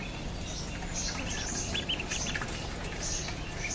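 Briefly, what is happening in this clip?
Birds chirping faintly in the background: many short, high chirps scattered throughout, over a low steady hum.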